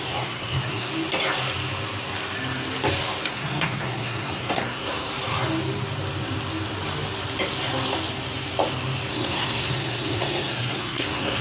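Country chicken pieces sizzling steadily as they fry in a pan, stirred with a metal ladle that scrapes and clicks against the pan every second or two.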